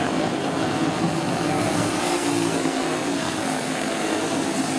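Several flathead go-kart engines racing together, a steady buzzing drone whose pitch shifts as the karts accelerate and pass.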